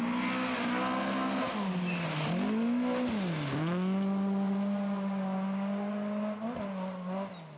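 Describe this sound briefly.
Rally car engines driven hard on a gravel stage, two cars one after the other, their pitch repeatedly climbing and dropping as the drivers rev and lift.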